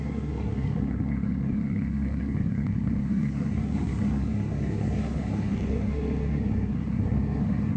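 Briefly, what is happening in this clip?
Car engines idling at close range.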